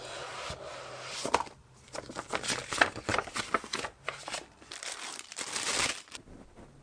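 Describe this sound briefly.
Paper and plastic packaging crinkling and rustling as a small cardboard box is unpacked by hand, with scattered sharp clicks and taps.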